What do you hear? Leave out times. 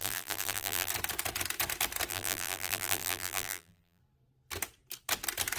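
Bennett typewriter, a tiny single-element machine with a type cylinder, clattering under fast touch typing.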